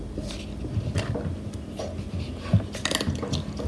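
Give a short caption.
A child chewing crunchy food close to the microphone: irregular crunches and wet mouth sounds.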